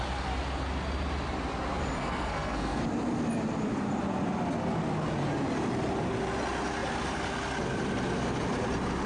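Motor vehicle engines and traffic noise, with engine pitch rising and falling. The sound changes abruptly a few times, as short clips are cut one after another.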